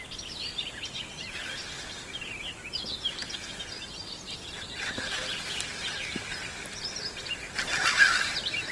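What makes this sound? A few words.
birdsong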